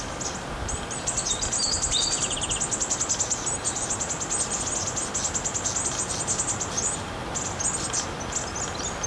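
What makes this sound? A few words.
insects and birds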